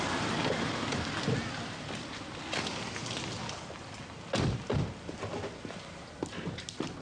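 A car drives past, then the two front doors of a BMW 5 Series are shut one after the other, two solid thunks about half a second apart, followed by light footsteps on the street.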